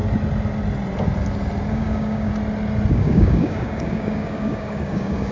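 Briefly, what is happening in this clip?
Deutz diesel engine of a Genie GTH-5519 telehandler running steadily at working speed as the machine is driven.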